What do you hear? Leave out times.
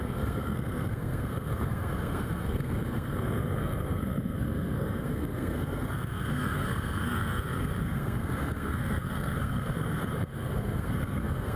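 Steady wind rushing over the microphone of a body-worn camera on a speedflyer in fast flight, heaviest at the low end.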